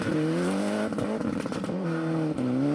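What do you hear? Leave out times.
Mitsubishi Lancer Evolution rally cars' turbocharged four-cylinder engines accelerating hard past on a gravel stage.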